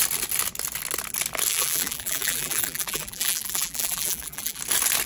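Clear plastic bag crinkling and rustling in the hands as it is opened and a small plastic toy figure is worked out of it, a steady run of dense little crackles.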